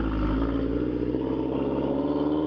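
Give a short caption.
Mazdaspeed 3's turbocharged 2.3-litre four-cylinder through a catted downpipe and non-resonated Magnaflow cat-back exhaust.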